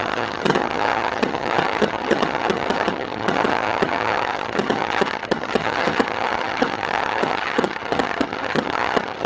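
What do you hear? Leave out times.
Fireworks going off in a dense, continuous barrage.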